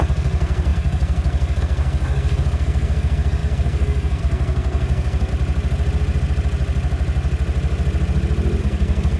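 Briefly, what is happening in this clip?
A vehicle engine running steadily at an even pace.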